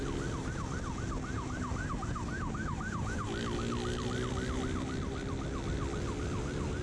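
Police motorcycle siren on a fast yelp, about five falling sweeps a second, over the steady running of a Honda police motorcycle's engine and rushing wind at speed.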